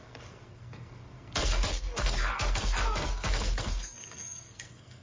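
Rapid gunfire from a TV drama's shootout: a burst of about a dozen shots over two and a half seconds, starting a little way in, with a deep rumble under it. As it stops, faint high clinks follow.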